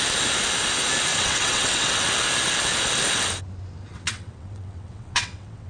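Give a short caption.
Angle grinder with a cutoff wheel cutting into steel.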